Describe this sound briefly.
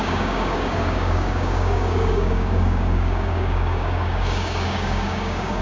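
South Western Railway Class 159 diesel multiple unit (two units coupled) arriving and slowing alongside the platform: a low diesel engine drone with rumble from the wheels, growing steadily louder as the train draws in and passes.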